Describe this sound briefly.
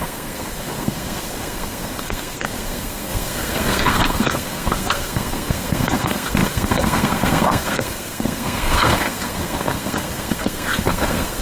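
Irregular knocks, slaps and scrapes of a landed snakehead flopping on a wooden boat deck and being gripped by hand.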